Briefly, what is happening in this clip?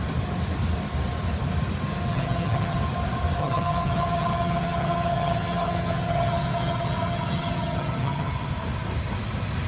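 CSX freight train rolling past: a steady low rumble of steel wheels on rail as covered hoppers and steel coil cars go by, with a mid-train distributed-power locomotive among them.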